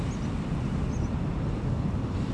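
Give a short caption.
Wind buffeting the microphone: a steady low rumbling noise that holds at one level, with a few faint high chirps now and then.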